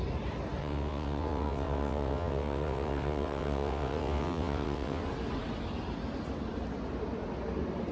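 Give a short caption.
Diesel-hauled commuter train pulling into the station and running close past.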